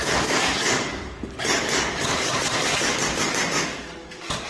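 Rustling of camouflage netting brushing against the microphone, in two long bouts of hiss-like noise, with a few sharp knocks near the end.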